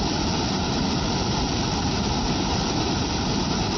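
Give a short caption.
Small waterfall cascading over rocks: a loud, steady rush of white water.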